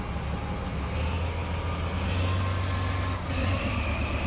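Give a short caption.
Freight trains in a rail yard. First a container train hauled by an electric locomotive passes with a steady tone over a low rumble.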